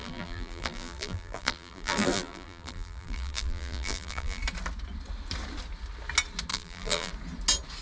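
Irregular wooden knocks and clinks as firewood is handled at a wood-fired cauldron, over a low steady rumble.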